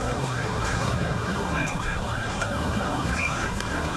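Emergency vehicle siren wailing in a fast rising-and-falling cycle, about three sweeps a second, over a steady low rumble of background noise; it breaks off near the end.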